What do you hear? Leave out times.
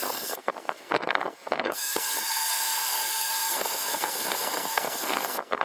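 Electric drill boring through a metal bracket, its motor whining steadily.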